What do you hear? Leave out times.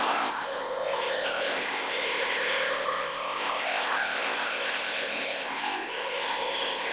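Several 1/8-scale nitro off-road RC buggies racing, their small two-stroke glow-fuel engines revving up and down over one another without a break.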